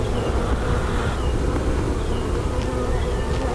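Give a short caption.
Honey bees from an opened hive buzzing in a steady, continuous drone.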